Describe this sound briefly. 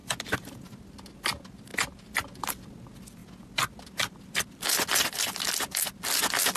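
Slime being kneaded and squeezed by hand, giving rapid crackling and popping clicks.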